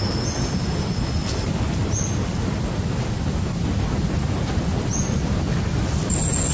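Steady outdoor background hiss with a thin, high-pitched insect drone. About five and a half seconds in, the sound steps up in loudness and a higher drone takes over.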